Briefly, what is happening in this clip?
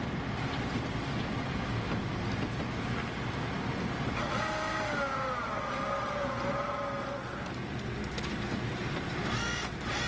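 Diesel engines of excavators and a heavy recovery truck running steadily under load while the sunken excavator is hoisted out of the ice.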